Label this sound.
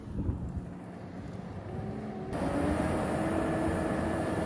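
tractor mower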